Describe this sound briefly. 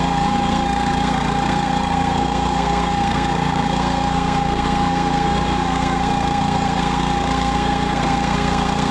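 Engine of a PermaGreen ride-on spreader-sprayer running steadily as it drives across the lawn, with a steady high whine over the engine note.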